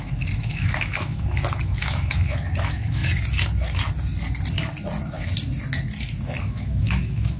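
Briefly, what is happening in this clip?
Baby monkeys biting and chewing raw cucumber slices: soft, irregular crunches.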